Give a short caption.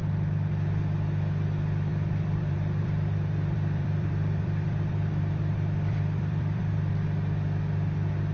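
Microwave oven running with a loud, steady hum.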